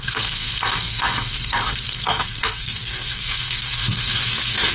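Sliced onions dropped into hot oil in a wok with browned garlic, setting off a loud sizzle just after the start. A spatula stirring them scrapes and taps against the wok about twice a second.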